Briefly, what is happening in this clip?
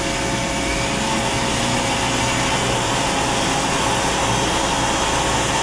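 Vacuum dust extractor drawing air steadily through a hose and a clear shield clipped at the tip of a small rotary carving handpiece, mixed with the even whine of the bur grinding fine detail into wood.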